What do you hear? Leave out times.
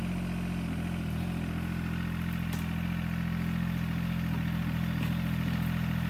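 Kubota L2501 compact tractor's three-cylinder diesel engine running steadily, getting gradually louder as the tractor drives closer.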